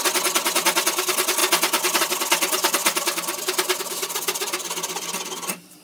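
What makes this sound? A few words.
hand saw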